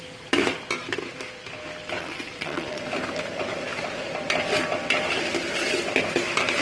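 Stainless-steel ladle clanking and scraping against an aluminium wok as a thick chilli-tomato sauce is stirred, starting with a sharp knock about half a second in. Hot oil frying sizzles steadily underneath, growing a little louder near the end.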